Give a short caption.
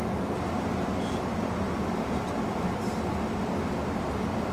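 Airbus A220-300 touching down, heard from the cockpit: a couple of light knocks.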